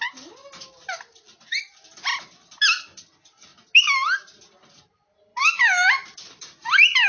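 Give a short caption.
Alexandrine parakeet calling.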